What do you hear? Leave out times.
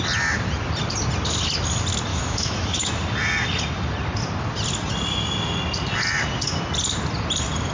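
Rose-ringed parakeets calling in a tree: shrill, harsh screeches, often in quick runs of three or four, mixed with other chirps, over a steady low rumble.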